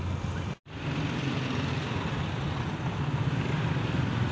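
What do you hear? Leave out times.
Street traffic: engines of cars and motorcycles running and passing on the road.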